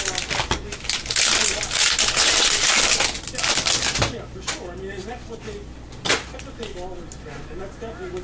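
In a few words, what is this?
card pack wrapper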